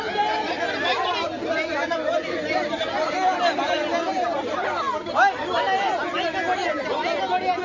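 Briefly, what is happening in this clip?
A packed crowd of protesters and police talking and shouting over one another: a loud, unbroken babble of many voices in an uproar.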